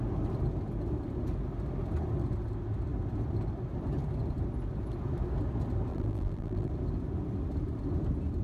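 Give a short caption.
A car driving along a dirt road: a steady low rumble of engine and tyres on the unpaved surface, with no sharp knocks or changes.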